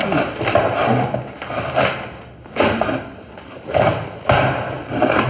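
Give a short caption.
Muffled, strained cries and groans from a gagged man, forced through tape over his mouth in repeated outbursts.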